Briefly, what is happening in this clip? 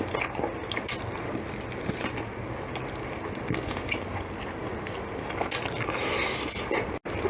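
A person biting and chewing crispy, gravy-dipped fried chicken: irregular sharp crunches of the breaded skin with chewing between them.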